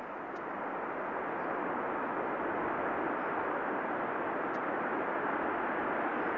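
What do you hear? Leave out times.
Antonov An-225 Mriya's six Progress D-18T turbofan engines running as the aircraft rolls along the runway.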